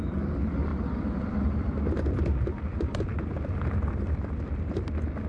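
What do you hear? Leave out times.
Steady low rumble of wind and tyre noise while riding a bicycle, picked up by a camera on the bike. Sharp clicks and rattles come scattered through it as the bike rolls over bumps.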